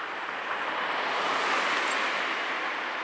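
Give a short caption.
Motorbike engine revving.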